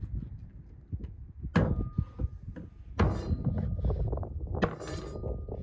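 Meat cleaver chopping through a raw guinea fowl on a wooden cutting board: three heavy chops about a second and a half apart, each leaving a short ring from the blade.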